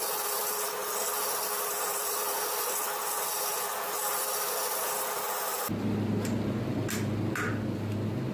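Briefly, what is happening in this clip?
Wood lathe spinning a turned wooden vase while a hand works inside the hollow form.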